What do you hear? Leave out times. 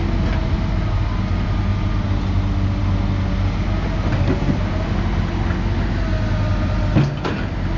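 Komatsu PC220LC track excavator's diesel engine running steadily under load, its hydraulic whine rising and falling as it works, with a few sharp knocks.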